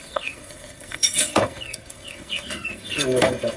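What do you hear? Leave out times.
A knife chopping chicken on a wooden block.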